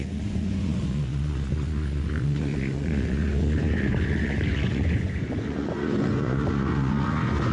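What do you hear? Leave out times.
Off-road vehicle engines running and revving as the rigs drive past on sand.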